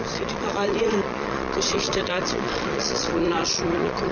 Badstrasse / Koloniestrasse Berlin Wedding
recommendation for a walk along the panke
Berlin, Germany, 26 April 2011